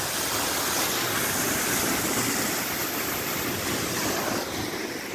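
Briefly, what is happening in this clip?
Rough sea.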